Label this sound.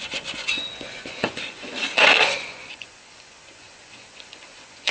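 hacksaw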